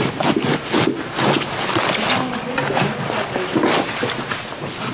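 Knife cutting into napa cabbage heads as they are split in half: an irregular run of sharp crunches and snaps, a couple or more each second, with leaves rustling.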